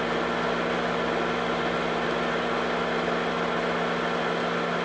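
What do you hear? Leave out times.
Slide projector's cooling fan running, a steady whir with a constant low electrical hum.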